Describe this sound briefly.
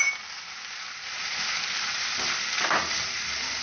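Butter-based sauce sizzling in a frying pan as a silicone spatula stirs it, with a few sharp taps of the spatula against the pan.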